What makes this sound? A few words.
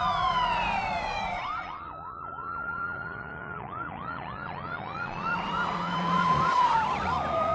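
police siren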